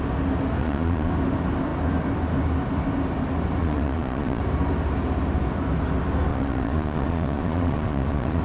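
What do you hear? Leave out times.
Mitsubishi pallet-type autoslope (inclined moving walkway) running steadily: a continuous mechanical drone with a steady low hum.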